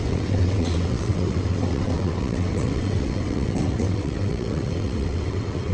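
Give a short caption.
Container freight train's wagons running past on the rails.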